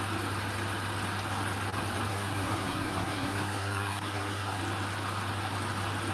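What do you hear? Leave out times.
Hotpoint NSWR843C washing machine's drain pump running with a steady low hum while the drum stands still, pumping water out of the tub.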